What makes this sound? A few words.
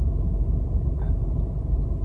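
chewing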